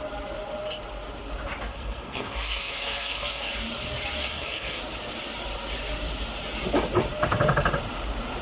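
Potatoes and onions sizzling in hot oil in a pot, the hiss growing louder about two and a half seconds in. A wooden spatula stirs through them, with a quick run of scrapes and knocks near the end.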